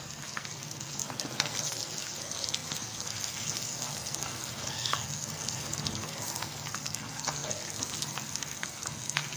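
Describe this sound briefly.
Batter-coated chicken pieces deep-frying in hot oil in a pan: a steady sizzle, full of small crackles, with a few louder sharp pops.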